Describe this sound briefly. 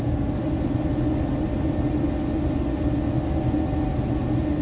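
Steady cabin noise inside a Boeing 737-900 in flight: a low rumble from its CFM56-7B turbofan engines and the rushing air, with a few faint steady hum tones on top.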